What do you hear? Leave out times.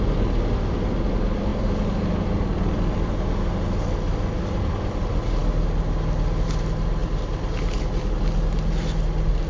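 Diesel engine of a Kobelco SK485 excavator (345 hp) idling steadily, with a constant low hum and a few light clicks.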